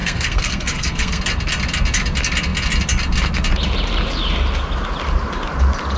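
Footsteps crunching and crackling through dry leaf litter on a forest floor, with a few faint bird chirps from about three and a half seconds in.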